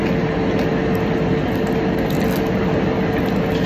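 A person quietly chewing a mouthful of cheeseburger, with faint wet mouth clicks, over a steady background hum.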